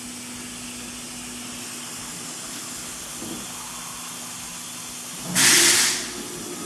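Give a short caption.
MultiCam 3000 Series CNC router homing along its X and Y axes, its axis drives running with a steady hum over a background hiss.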